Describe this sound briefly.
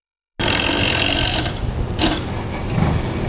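Dead silence.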